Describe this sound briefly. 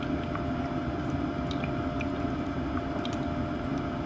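Ultrasonic cold-mist aroma diffuser running: a faint, steady hum with a thin steady tone, soft water squishing and dripping, and scattered tiny ticks.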